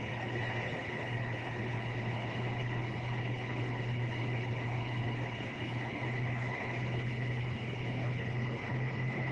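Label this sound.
outboard motor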